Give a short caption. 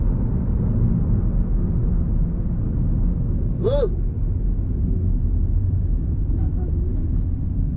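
Road and engine noise inside a moving car's cabin.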